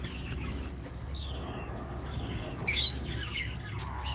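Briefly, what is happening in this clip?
Ringneck parakeets chirping.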